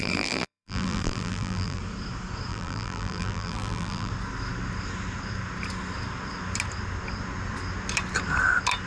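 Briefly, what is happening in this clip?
Light metal clicks and scrapes of a small pick working inside a spark-plug well of a Honda CBR929RR cylinder head, trying to free a tool stuck on a seized spark plug.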